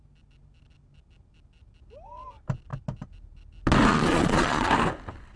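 Several sharp knocks, then a loud crash lasting just over a second as the car's windshield is struck by a spray of flying debris and cracks.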